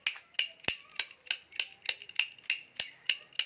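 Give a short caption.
Steel adjustable wrench hammering the side of a cast cement stove body, knocking out an opening.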